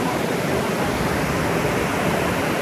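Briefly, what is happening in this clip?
Tall waterfall pouring down a rock face into a rushing, rocky stream: a steady, even rush of falling water.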